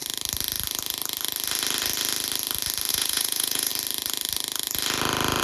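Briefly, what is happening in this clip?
Tesla coil discharging with a steady electric buzz.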